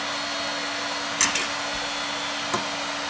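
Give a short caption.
A steady blowing machine noise with a constant low hum, like a running fan or blower. Over it come a handful of short, light clicks and taps as a small screwdriver works on an iPhone 6's aluminium rear housing.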